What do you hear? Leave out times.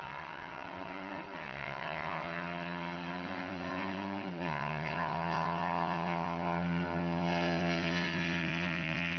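Single-cylinder 190cc engine in a Honda ATC70 three-wheeler at full throttle.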